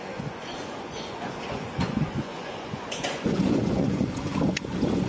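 Wind on the microphone with small waves breaking on a sandy shore, the rush of surf growing louder a little past halfway.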